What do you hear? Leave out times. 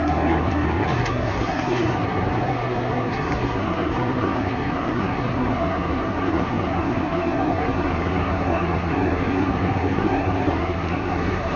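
Isuzu Erga PJ-LV234L1 city bus's diesel engine and drivetrain, heard from inside the bus while it drives.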